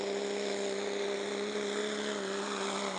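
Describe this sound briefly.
Dodge Ram pulling truck's turbocharged Cummins diesel running at full throttle under the load of a pulling sled, a hard steady engine note with a high whistle over it, its pitch sagging lower as the sled bogs it down.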